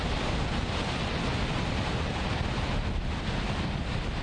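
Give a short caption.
Niagara Falls: the steady, loud rush of a huge volume of falling and churning water, unbroken throughout.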